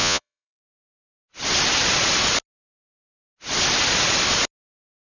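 Television static hiss in three bursts of about a second each, cut off sharply with dead silence between them.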